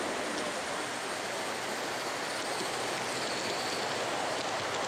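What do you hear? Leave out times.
G-scale model trains running on a garden railway layout, under a steady loud hiss that carries on without a break.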